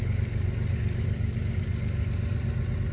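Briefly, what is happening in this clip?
Freight train of covered hopper cars rolling past.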